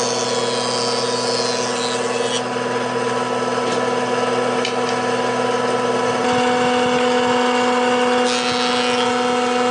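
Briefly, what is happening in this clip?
Old cast-iron Noto Kikai thickness planer running with a steady hum while boards are fed through it in several passes. Each pass adds a loud rushing noise as the cutterhead shaves the wood.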